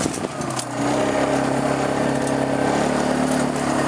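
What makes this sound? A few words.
vehicle engine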